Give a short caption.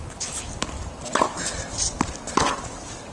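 Tennis rally on a hard court.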